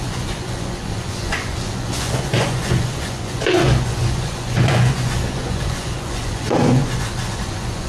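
Kitchen jars and lids being handled: about five separate knocks and clatters, the loudest about four and a half and about six seconds in, over a steady low hum.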